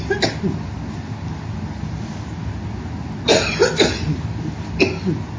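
A woman coughing in short fits: a few coughs at the start, three in quick succession about three and a half seconds in, and one more a second later.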